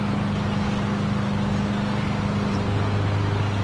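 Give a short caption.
Hwadam Forest monorail car running along its track.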